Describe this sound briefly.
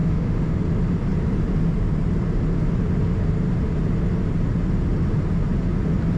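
Steady, unbroken cabin rumble of a Boeing 787-9 airliner, engine and airframe noise heard from inside the cabin at a window seat.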